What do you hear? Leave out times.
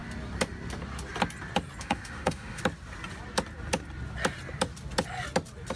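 Heavy fish knife chopping a trevally into chunks on a wooden block.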